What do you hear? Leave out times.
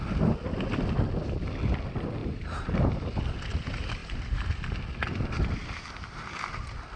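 Wind buffeting the microphone of a bike- or helmet-mounted action camera while a mountain bike descends a loose gravel trail at speed, tyres crunching over the gravel and the bike clattering over bumps.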